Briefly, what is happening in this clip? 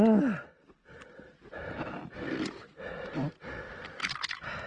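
A man panting hard and grunting with effort.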